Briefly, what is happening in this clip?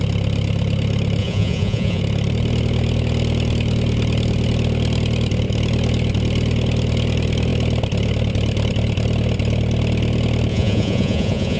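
Menasco four-cylinder inverted inline engine of a Ryan STM coughing a few times.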